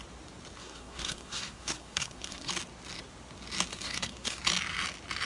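X-Acto craft knife blade cutting through thick cardboard, faint irregular scratchy strokes that come thicker and faster in the second half.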